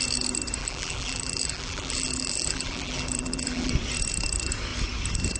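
Daiwa Emeraldas Air LT 2500 spinning reel being cranked fast in repeated short bursts while bringing in a hooked fish, its gears whirring with each burst of turns. A steady low rumble runs underneath.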